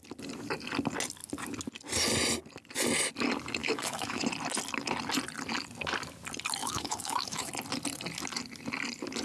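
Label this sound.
eating noodles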